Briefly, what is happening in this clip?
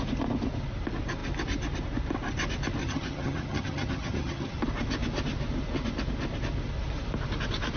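A coin scraping the coating off a paper scratch-off lottery ticket in repeated rasping strokes with short pauses.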